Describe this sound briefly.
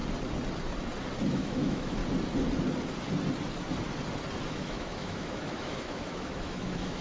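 Steady rain falling, with low rumbles of thunder that swell and fade several times.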